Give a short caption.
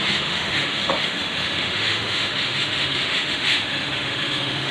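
Radar electric water pump running with a low steady hum, while water rushes and bubbles into a plastic tub with a hissing sound.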